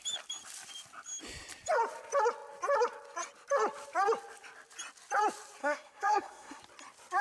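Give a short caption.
Two coonhounds barking treed at a den tree, the chop bark that tells the hunter the coon is treed.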